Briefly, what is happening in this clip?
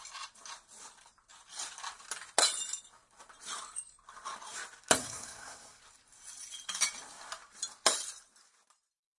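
Broken glass being ground and shuffled, with irregular clinks and crunches of shards against each other, some sharper and louder than the rest.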